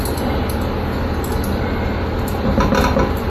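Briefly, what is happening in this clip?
A plastic spatula and hands working sticky biscuit dough in a stainless steel mixing bowl.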